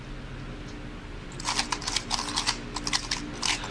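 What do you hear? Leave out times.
A 3x3 speedcube turned at full speed.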